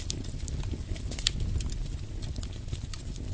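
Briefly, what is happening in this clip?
Log fire in a fireplace crackling, with irregular sharp pops and snaps over a steady low rumble.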